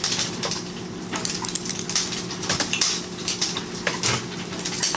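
A small dog squeezing past a wire baby gate on a tile floor: irregular light clicks and rattles of its claws and the gate, over a steady low hum.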